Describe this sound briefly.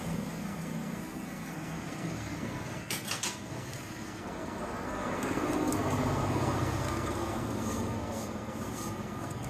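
Street background of passing road traffic: a steady low rumble that swells and fades. Over it come a dozen or so sharp clicks and knocks, and a crinkle of plastic packaging being handled.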